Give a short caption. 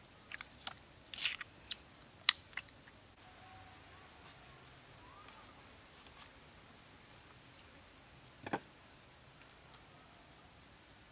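A metal spoon clinks and scrapes in a stone bowl while stirring marinating beef.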